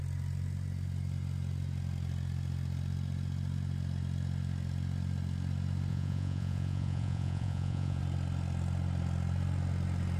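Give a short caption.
Fiat 480 tractor's three-cylinder diesel engine running steadily under load while pulling a plough through the soil.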